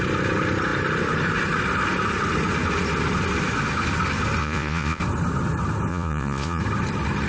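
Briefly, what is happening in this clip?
Diesel locomotive approaching slowly.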